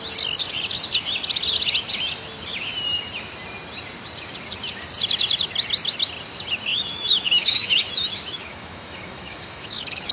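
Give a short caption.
Birdsong: small birds chirping and trilling in quick repeated notes.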